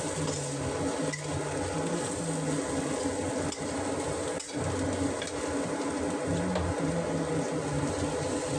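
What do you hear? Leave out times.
Celery and cashew nuts stir-frying in a wok: a steady sizzle, with the spatula scraping and knocking against the pan as the vegetables are tossed.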